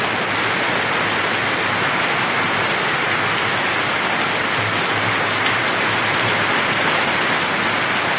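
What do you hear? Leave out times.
Heavy monsoon rain pouring down in a steady, even hiss.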